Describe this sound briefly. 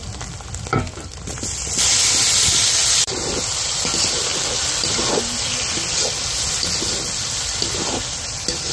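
Food sizzling in hot oil in a pan while being stirred, with a steady hiss and frequent sharp clicks and scrapes of the spatula against the pan.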